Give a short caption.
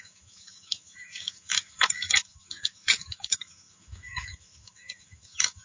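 Long-handled hoof nippers cutting and cracking off a dairy cow's overgrown hoof horn against a wooden block: a dozen or so sharp, irregular clicks and snaps.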